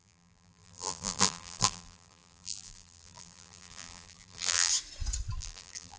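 Handling noise: a few sharp knocks and clicks, then a brief rustling scrape and a low thump as the phone is moved.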